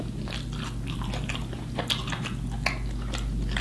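Close-miked chewing of a mouthful of fish sandwich: irregular wet clicks and smacks from the mouth, over a steady low electrical hum.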